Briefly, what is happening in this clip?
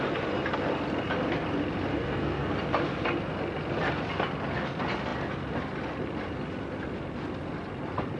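Wooden Sóller tram cars rolling along the street rails, the wheels clicking irregularly over the track, growing gradually quieter as the tram moves away.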